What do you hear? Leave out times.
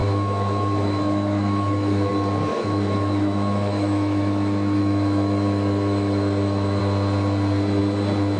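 Kirby Heritage 2 upright vacuum cleaner running steadily while vacuuming carpet: an even motor hum with a high whine.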